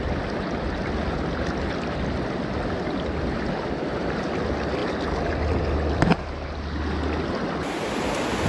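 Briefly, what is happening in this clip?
Steady rushing of a fast-flowing creek's current.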